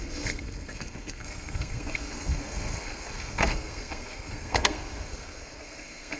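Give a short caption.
Mountain bike riding fast down a dirt singletrack: wind rumbling on the microphone and tyres on dirt, with sharp knocks and rattles as the bike goes over bumps.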